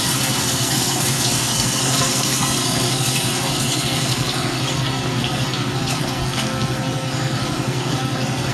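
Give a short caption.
Pancake batter sizzling in a nonstick frying pan over a low gas flame.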